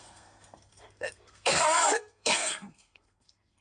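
A person coughing: a short cough a little over a second in, then two loud coughs about two and two and a half seconds in.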